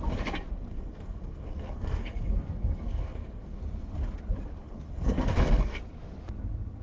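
Van driving on a rough, muddy dirt road, heard from inside the cab: a steady low rumble of engine and tyre noise, growing louder for a moment near the start and again about five seconds in as it goes over the rough surface.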